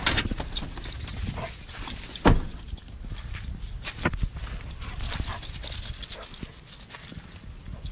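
Dogs jumping down from a pickup's back seat and running on a dirt road, with footsteps and paw steps crunching on dirt and gravel as a run of quick clicks and scuffs. One loud thud about two seconds in.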